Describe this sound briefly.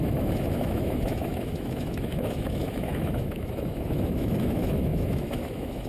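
Mountain bike descending at speed: wind buffeting the GoPro Hero 2's microphone over the rumble of tyres on a dirt forest trail. The bike rattles over bumps, with a few sharp clicks and knocks.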